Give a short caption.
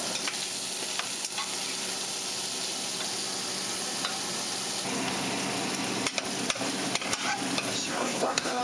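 Cubed meat searing in hot oil in a stainless steel pot, sizzling steadily, with the occasional click and scrape of metal tongs against the pot as the pieces are turned.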